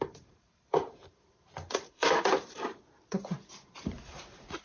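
A few short scrapes and knocks: a bone folder pressing cardstock into the grooves of a plastic scoring board, then the scored card being handled and lifted off the board. The sounds come singly, roughly a second apart, with the loudest a little after two seconds in.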